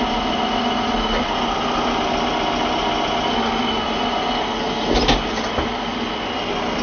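TYM 754 tractor's diesel engine running steadily at idle, with one sharp knock about five seconds in.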